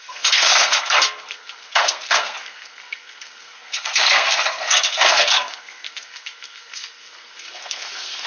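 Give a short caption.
Irregular metallic clanking, rattling and scraping in short bursts, as the steel bed of a 1964 Chevy pickup is worked loose and tipped up off its frame.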